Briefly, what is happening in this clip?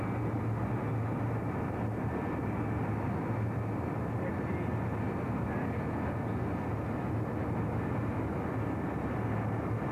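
Jet airliner cockpit noise during final approach and landing: a steady rush of engine and airflow noise with a constant low hum.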